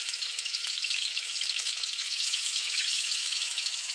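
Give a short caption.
Cubes of tofu sizzling and crackling in hot oil in a wok as more pieces are dropped in, a steady, dense frying hiss.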